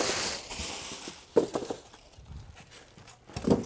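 Styrofoam packing pieces being handled and moved: a rustling scrape for about the first second and a half, then a couple of soft knocks.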